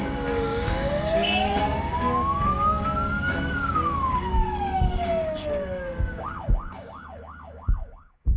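Police car siren in a slow wail, falling, rising and falling again, then switching to a fast yelp of about four cycles a second near the end, over a low vehicle rumble that fades out.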